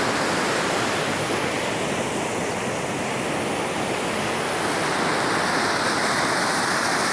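Water rushing over the spillway of an overflowing reservoir, a steady rushing noise that grows louder toward the end.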